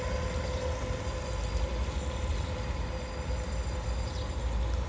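RC bait boat's electric propeller motors whining steadily over the water, the thin tone fading as the boat heads away, under a low rumble.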